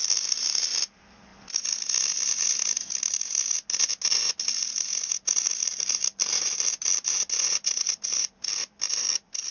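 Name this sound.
welder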